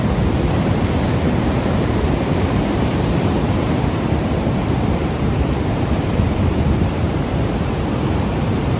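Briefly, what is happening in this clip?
Fast mountain river rapids.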